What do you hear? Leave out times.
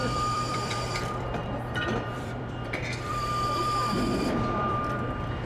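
Assembly-plant floor noise: a steady machine hum with a high whine that comes and goes, and clinks and knocks of metal parts being handled.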